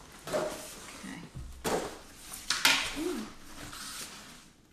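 Packaging rustling and small hard parts of a compact tripod knocking and clicking as it is unpacked and handled, with sharper clatters about two and three seconds in.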